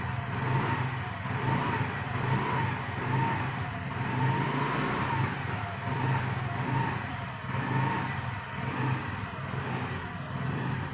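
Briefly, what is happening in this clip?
Honda Activa scooter's single-cylinder four-stroke engine running and being revved on the twist-grip throttle.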